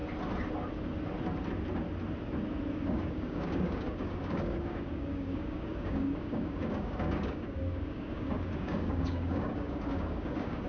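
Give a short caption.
A JCB tracked excavator's diesel engine running steadily under load with a constant hum. Frequent knocks and clatters come from the steel bucket scraping down an earth cliff face and from dirt and stones tumbling down.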